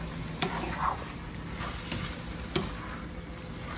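A spatula working raw ground beef in a skillet: faint stirring and scraping, with two sharp taps against the pan, one under half a second in and one near two and a half seconds in.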